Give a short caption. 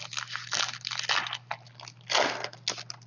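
Hands tearing and handling a foil hockey card pack wrapper and shuffling the cards: irregular crinkling and rustling.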